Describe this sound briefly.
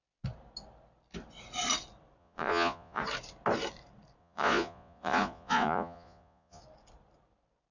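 Red onion being peeled and cut with a chef's knife on a wooden cutting board: separate knife strokes that knock on the board.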